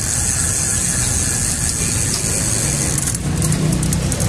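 Bicycle rear drivetrain spinning freely on a stand: the chain running over the Shimano Tourney 8-speed rear cassette and derailleur with a steady hiss and rattle, changing about three and a half seconds in to a run of fine rapid clicks.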